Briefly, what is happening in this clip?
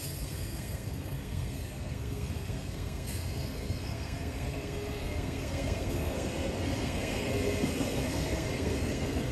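Norfolk Southern intermodal freight cars (double-stack well cars) rolling past.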